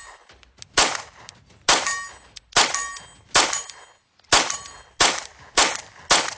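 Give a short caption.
A 9mm Glock 19 pistol fitted with a Herrington Arms HC9C 3.0 compensator is fired about a dozen times in quick succession.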